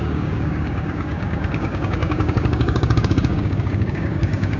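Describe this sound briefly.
Street traffic: motor vehicles and motorcycles running by in a steady mix of engine noise.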